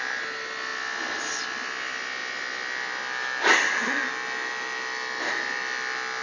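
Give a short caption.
Electric pet grooming clippers running with a steady hum while trimming the hair on a miniature schnauzer's head and ear.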